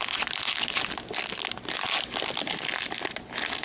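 Foil wrapper of a 2016-17 Upper Deck MVP hockey card pack crinkling as it is handled and torn open, in quick irregular crackles with brief pauses.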